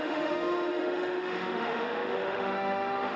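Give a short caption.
Ferrari 512 BB LM race cars' flat-12 engines at racing speed, passing by. The pitch climbs through the gears and falls away on the downshifts.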